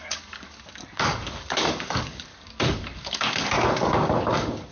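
Sledgehammer blows on a stone chimney: three heavy strikes, then about a second of stone and rubble crashing down.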